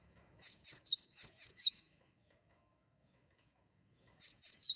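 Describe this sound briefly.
Cinereous tit (gelatik wingko) singing.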